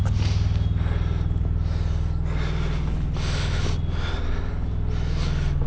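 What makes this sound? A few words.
truck engine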